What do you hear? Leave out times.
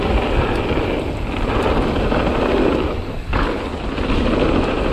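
Mountain bike riding a rough trail: tyres rolling over gravel and rock with a steady surging noise, wind rumbling on the microphone, and occasional sharp knocks from the bike.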